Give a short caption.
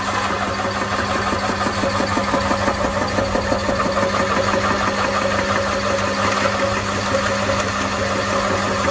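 Electric meat-and-bone extruder running steadily under load, its motor humming and its auger pressing damp feed mash through a fine die plate to make feed pellets.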